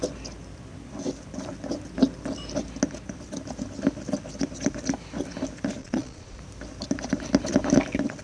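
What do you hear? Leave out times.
A thin wooden stick stirring a thick shampoo-and-oil mixture in a small glass bowl.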